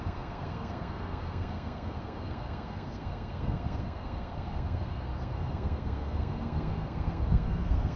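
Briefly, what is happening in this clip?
City street traffic mixed with wind rumbling on the microphone.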